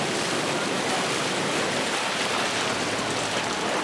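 Water rushing and splashing along the hull of a sportfishing boat under way, with wind buffeting the microphone: a steady, even wash of noise.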